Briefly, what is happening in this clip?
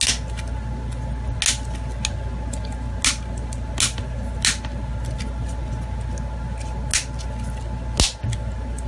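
Plastic clips of a Samsung Galaxy A21s snapping into place as the phone is squeezed together around its edges. About a dozen sharp clicks come at irregular intervals.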